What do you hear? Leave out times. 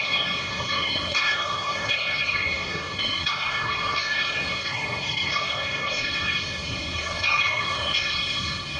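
Steam locomotives moving slowly past: steam hissing over the running gear.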